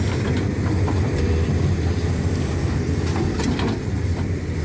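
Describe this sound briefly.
Heavy excavator's diesel engine running steadily under load during grading work, with occasional sharp metallic clanks.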